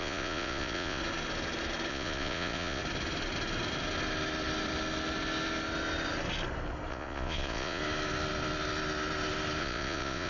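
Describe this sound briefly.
Single-cylinder sport ATV engine under way on pavement, heard from the rider's seat.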